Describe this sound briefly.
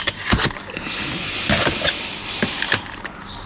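Packaged household products being handled and sorted: irregular clicks, knocks and packaging rustles as items are picked up and set down.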